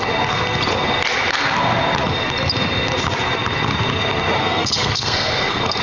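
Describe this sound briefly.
A basketball being dribbled and bounced on a hardwood court, a string of sharp bounces at an uneven pace.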